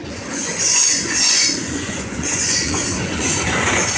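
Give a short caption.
BNSF freight train's hopper cars rolling past at speed: a continuous rumble and clatter of steel wheels on the rails, with a hissing, screeching high end that comes and goes.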